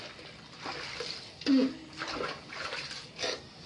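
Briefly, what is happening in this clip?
Bathwater splashing and sloshing in a bubble bath as a child slaps and stirs it with her hands, in irregular bursts.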